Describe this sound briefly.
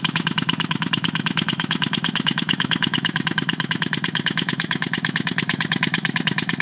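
A steady engine hum.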